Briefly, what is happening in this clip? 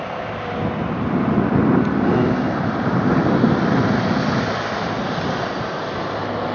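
An engine running steadily in the background.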